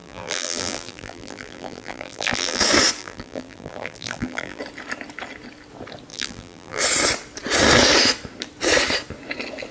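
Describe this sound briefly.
Close-up mouth sounds of a person eating instant black-bean ramen noodles (Jjajaroni).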